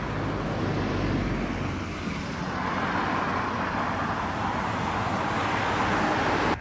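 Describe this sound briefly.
Road traffic noise: tyres and engines of cars passing on the road.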